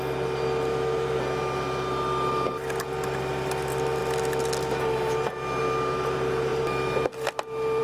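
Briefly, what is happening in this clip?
Kubota tractor's diesel engine running steadily at about 2,000 rpm, driving the hydraulics of a three-point log splitter, while logs crack and splinter apart on the splitting wedge.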